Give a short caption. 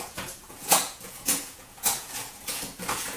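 Hands tearing open and handling trading-card packaging.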